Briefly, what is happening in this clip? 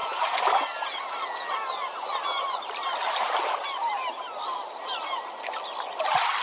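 A large flock of birds calling over one another in many short, quick, rising and falling cries.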